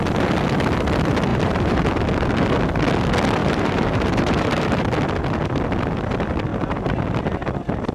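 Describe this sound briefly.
1955 MG TF's four-cylinder engine running as the car drives along, mixed with wind rushing over the microphone.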